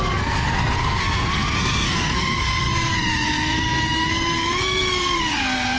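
Drone's electric motors and propellers whining, heard from the onboard camera. The pitch follows the throttle: rising sharply just at the start, dropping about five and a half seconds in and climbing back near the end, over a steady low rushing noise.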